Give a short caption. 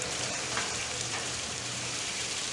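Thin pancakes sizzling on a flat-top griddle, a steady hiss with scattered light clicks of metal spatulas.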